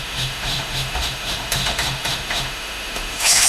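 Quick series of short, high beeps, about three to four a second, from an RC transmitter's steering trim being stepped to centre the servo, over a faint steady hum. A brief louder rustle comes near the end.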